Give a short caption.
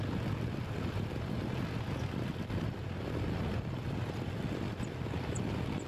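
Diesel engine running with a steady low drone.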